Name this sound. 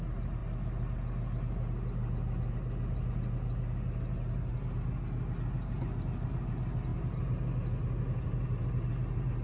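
truck engine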